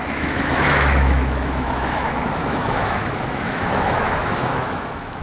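Outdoor road-traffic noise with a steady rumble and hiss, as a vehicle passes close by about half a second in.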